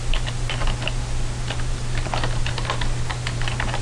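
Computer keyboard typing: a run of irregular keystrokes, about fifteen in all, as an email address is typed in, over a steady low hum.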